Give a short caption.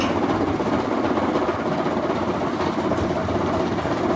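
Komatsu BR380JG-1 mobile rock crusher running: its 187 hp turbo diesel and vibrating grizzly feeder make a steady heavy rattle, with rock clattering as a loader bucket tips it into the hopper and it is shaken along the feeder.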